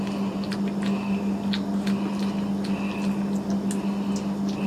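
Cavalier King Charles spaniel puppy licking and chewing wet porridge off a spoon: small wet smacking and clicking mouth sounds, many in quick succession, with faint squeaks between them.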